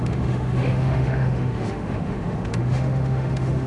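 Car's engine and tyre noise heard from inside the cabin while driving: a steady low drone that eases for a moment about two seconds in, then comes back.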